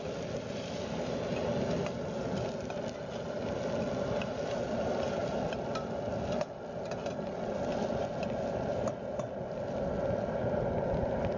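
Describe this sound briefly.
Propane burner running steadily under a steel pot.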